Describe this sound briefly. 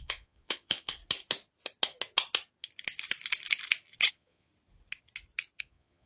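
Hands handling plastic dolls and their snap-on plastic dresses: scattered clicks and taps.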